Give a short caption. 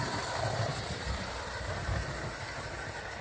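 O gauge model N7 tank locomotive, with a new ABC Maxon-motored gearbox, running fast along the track: a steady motor and wheel hum that slowly fades as it pulls away.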